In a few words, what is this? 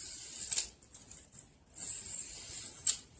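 fidget spinner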